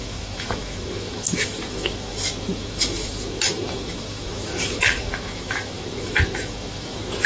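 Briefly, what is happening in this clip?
Scattered small clicks and taps of hard plastic as a DJI Osmo Pocket handheld gimbal camera is handled and fitted into its plastic protective case.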